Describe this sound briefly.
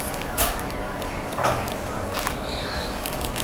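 Shop room tone.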